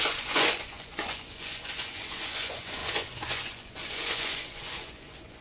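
Thin plastic wrapping crinkling and rustling as it is pulled off a small vinyl Funko Soda figure by hand. It is loudest in the first second, with a few sharp crackles, then goes on more softly and dies away near the end.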